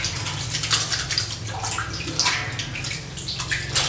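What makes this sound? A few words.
slime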